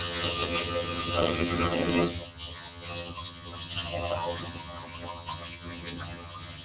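Tap water running into a clay pot of rice while the rice is washed by hand; the flow is louder for about the first two seconds, then runs softer.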